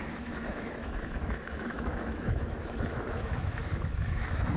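Wind buffeting a camera microphone on a moving mountain bike, over the steady rumble of the bike rolling along a dirt trail.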